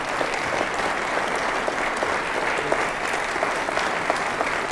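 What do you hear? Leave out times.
Audience applauding.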